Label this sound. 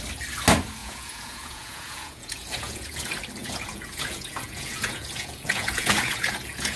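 water tap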